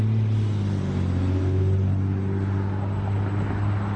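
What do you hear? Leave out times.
Container freight train going away as its last wagons roll past.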